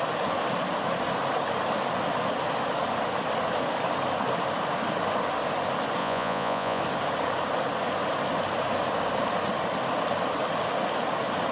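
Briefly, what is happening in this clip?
Fast floodwater rushing and churning over the edge of a concrete slab, a loud, steady wash of white water with no let-up.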